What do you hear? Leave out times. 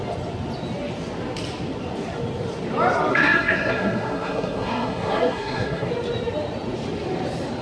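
A dog barking in a large, echoing hall, with people's voices in the background.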